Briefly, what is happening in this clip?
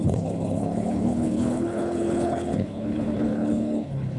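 Off-road rally cars racing past one after another on a dirt stage, their engines revving hard with the pitch rising and falling. The sound changes abruptly several times as one car's pass gives way to the next.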